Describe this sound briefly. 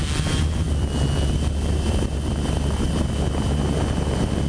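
Multicopter drone's electric motors and propellers running as it lifts off and climbs, heard through its on-board camera: a loud steady hum with a thin high whine whose pitch shifts slightly a few times, and wind rushing over the microphone.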